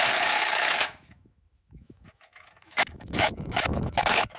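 Cordless impact driver hammering a bolt tight, stopping abruptly about a second in. After a short silence, several short bursts follow as it drives further bolts.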